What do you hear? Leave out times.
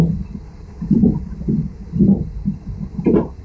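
Train wheels running over rail joints, heard from inside the cab.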